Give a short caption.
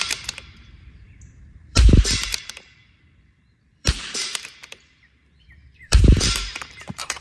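Custom Vudoo bolt-action .22 LR rimfire rifle firing a timed string.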